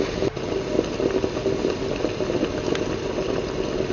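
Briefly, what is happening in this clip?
Creamy chicken sauce simmering and bubbling in a pan over a steady low hum.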